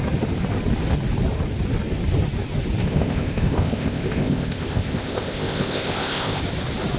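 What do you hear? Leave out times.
Sea waves surging and foaming over rocks in a continuous wash.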